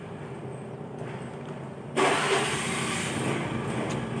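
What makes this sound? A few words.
engine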